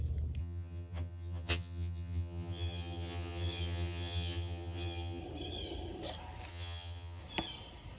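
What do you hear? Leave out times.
Twig fire burning in a stainless wood-burning camp stove: a low steady rumble with a few sharp crackles.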